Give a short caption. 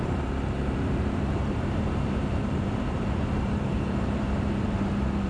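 BMW R1200GS flat-twin boxer engine running under way, its note rising and falling several times with the throttle.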